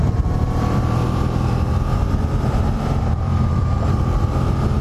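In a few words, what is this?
motorcycle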